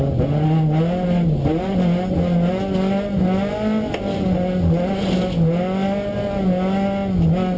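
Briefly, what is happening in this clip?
A bilcross race car's engine heard from inside the car, driven hard.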